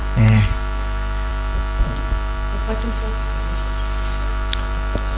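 Steady electrical mains hum: a low drone with a ladder of fainter steady tones above it, with one short voice sound about half a second in.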